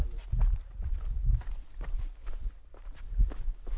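Uneven footsteps of people in sandals going down a loose dirt and gravel hill path, with a steady low rumble underneath.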